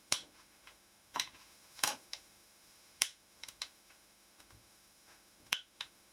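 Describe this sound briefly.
About a dozen sharp metallic clicks and light taps at irregular intervals.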